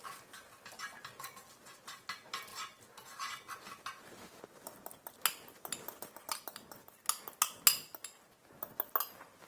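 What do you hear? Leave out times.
Wooden chopsticks stirring and tossing spaghetti in a nonstick frying pan, mixing in beaten egg and pecorino to make the carbonara cream.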